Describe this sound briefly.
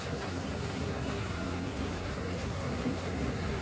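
Thermal drying system of a PP raffia recycling line running.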